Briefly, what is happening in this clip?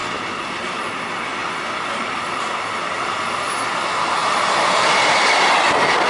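Intermodal freight train of truck trailers on low wagons rolling steadily past, wheels clicking over the rail joints.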